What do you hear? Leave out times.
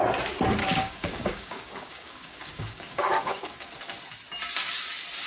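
Chicken pieces sizzling in hot oil in a frying pan.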